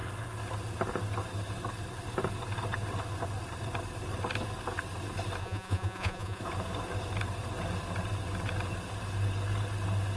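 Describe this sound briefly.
Toyota Land Cruiser driving.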